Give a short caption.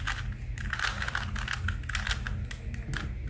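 Plastic layers of a 3x3 Rubik's cube clicking as they are turned by hand, in quick runs of several clacks with short pauses between: a sequence of turns carried out as a solving algorithm to place the last-layer corners.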